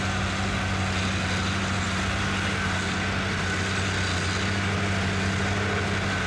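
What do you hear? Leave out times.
Heavy diesel earthmoving machinery running steadily at a land-filling site.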